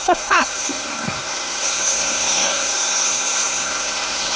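Florld F16W folding quadcopter's motors and propellers whining in flight: a steady hiss with a wavering high whine. A couple of short vocal exclamations come in the first half-second.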